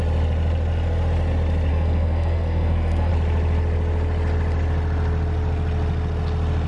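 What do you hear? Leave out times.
JCB LT9 lighting tower's generator engine running steadily with a deep hum.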